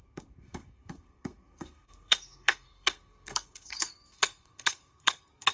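Hammer working stone in steady repeated blows, about three a second, each with a short ring. The blows grow louder about two seconds in.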